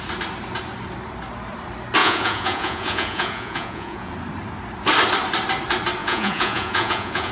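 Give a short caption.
Barbell and weight plates clanking during bench presses in a rack.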